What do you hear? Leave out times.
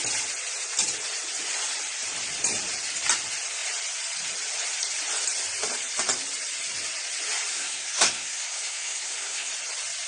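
Chicken adobo sizzling and frying in a metal wok.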